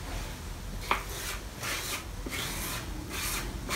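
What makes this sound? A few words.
clay rubbing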